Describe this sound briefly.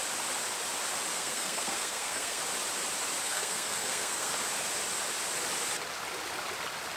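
Mountain valley stream, water rushing steadily, shifting in tone a few times.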